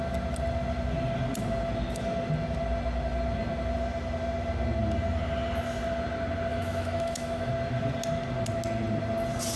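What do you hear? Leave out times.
Steady workshop background hum with a held droning tone over a low rumble.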